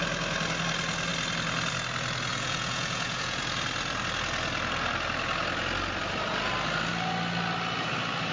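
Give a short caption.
A 2000 New Holland TS100 tractor's four-cylinder turbo diesel engine idling steadily, with a thin high whine above the engine note.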